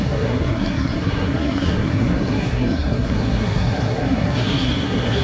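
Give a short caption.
Street traffic over the sizzle of onion pakoras deep-frying in a large wok of oil.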